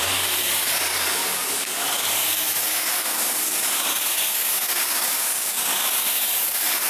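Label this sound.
rowing machine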